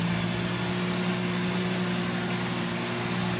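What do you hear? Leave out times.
Dingo mini tractor's engine running steadily while it drives a rotary tiller through the floor litter, its pitch shifting slightly now and then as the load changes.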